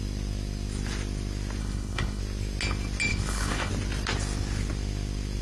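A handful of light, sharp clinks in the middle, the last the loudest, over a steady low hum.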